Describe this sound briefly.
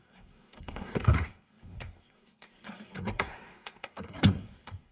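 Scattered clunks, clicks and rattles from hand work on a GM pickup's open door and the wiring connectors at its hinge pillar. The knocks come in clusters.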